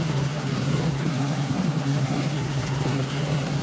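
Helicopter engine and rotor in steady flight, heard from inside the cabin as a loud, even drone.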